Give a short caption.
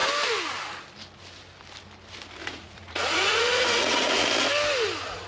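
Greenworks Pro 80V cordless electric chainsaw with an 18-inch bar cutting off branches in about eight short cuts. Each cut starts with the motor's whine spinning up and ends with it winding down, and the saw goes quiet between cuts.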